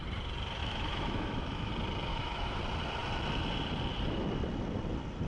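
Motorcycle on the move: steady wind rush on the helmet microphone with the engine running underneath.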